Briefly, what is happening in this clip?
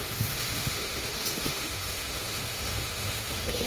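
Meat in spices sizzling steadily as it fries in a karahi, stirred with a metal ladle.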